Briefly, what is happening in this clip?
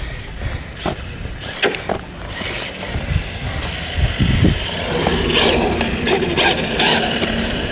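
Electric-motored Traxxas Ford Mustang GT RC car driving on asphalt, its motor and gears whining.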